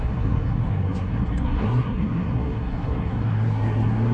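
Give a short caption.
Race car's single-turbo BMW S55 inline-six running hard on track, its pitch climbing through each gear and dropping back sharply at shifts and lifts, again and again.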